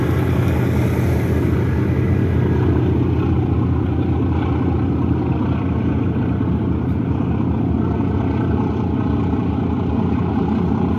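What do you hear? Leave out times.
Car ferry's diesel engines running steadily under way, a low, even drone.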